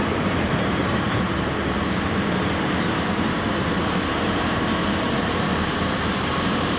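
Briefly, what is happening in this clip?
Heavy diesel earthmoving machinery working, its engine pitch rising and falling under changing load.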